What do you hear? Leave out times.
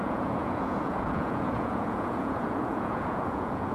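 Airbus A380-861's four Engine Alliance GP7200 turbofans, heard as a steady deep jet rumble from the airliner climbing away after takeoff, slowly fading as it recedes.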